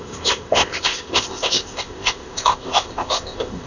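Close-up eating sounds: wet chewing and lip smacks on a mouthful of rice and fish curry, about three a second, picked up by a clip-on microphone on the eater's shirt.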